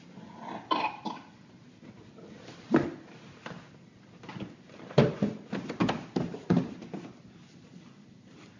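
A toddler crawling through a cardboard box on a hardwood floor: a few short, sudden knocks and bumps, with a run of them about five to six and a half seconds in.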